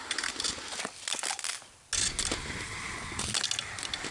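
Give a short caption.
Skateboard wheels rolling on concrete under a board built on a fishing rod, with frequent sharp clacks and knocks as it is ridden.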